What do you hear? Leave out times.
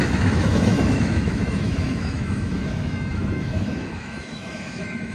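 Freight train rolling past: a heavy rumble and the clatter of wheels on the rail.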